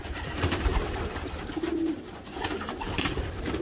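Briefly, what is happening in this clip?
Racing pigeons cooing inside a small loft, several birds in repeated low coos that overlap one another.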